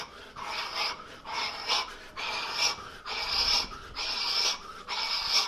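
A man breathing hard while punching: about seven sharp, hissing breaths, roughly one a second, growing longer toward the end, the heavy breathing of a near-finished round of fast straight punches.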